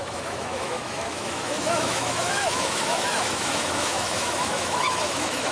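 Water rushing and splashing, the hiss thickening from about one and a half seconds in, with people's voices calling out over it.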